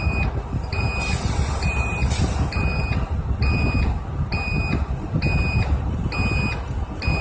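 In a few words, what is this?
reversing alarm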